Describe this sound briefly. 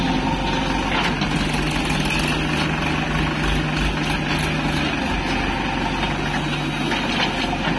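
JCB 3DX backhoe loader's diesel engine running steadily as it digs, its pitch shifting with the hydraulic load, with scattered sharp knocks from the bucket and arm working the soil.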